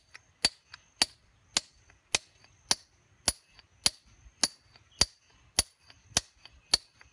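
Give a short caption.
Hand hammer striking a steel point chisel held against a stone slab.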